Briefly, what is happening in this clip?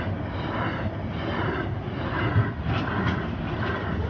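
Container wagons of a long freight train rolling past close by.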